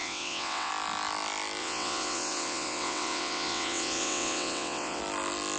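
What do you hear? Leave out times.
Cordless electric horse clipper running steadily, faint, as its blade cuts through the horse's coat.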